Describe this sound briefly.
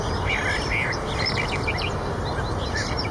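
Eastern bluebird fledglings begging with many short, high chirps and quick trills that come in thicker bursts several times.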